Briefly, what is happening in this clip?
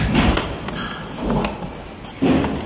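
Light clicks, taps and rustling of fingers handling the parts and ribbon cables inside an opened LCD projector.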